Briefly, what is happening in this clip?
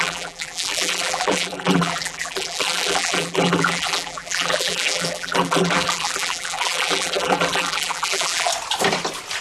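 Water splashing and sloshing in a utility sink as a wet Westie puppy is washed by hand, in irregular bursts.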